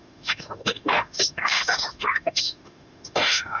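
Soft, scattered rustles and small handling noises of paper sheets, with a slightly longer rustle near the end.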